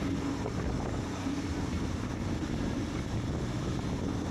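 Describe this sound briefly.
Tow boat's motor running steadily under way, with wind buffeting the microphone.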